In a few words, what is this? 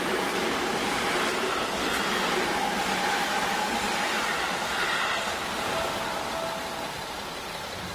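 train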